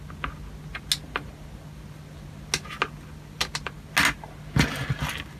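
Scattered light clicks and taps of small 3D-printed plastic parts and hand tools being handled on a workbench, with a sharper knock about four seconds in and a brief rustle after it. A faint steady low hum runs underneath.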